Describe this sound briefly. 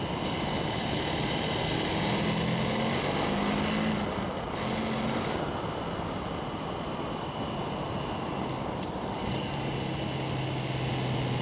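KTM 1290 Super Adventure's V-twin engine running at road speed under a steady rush of wind noise.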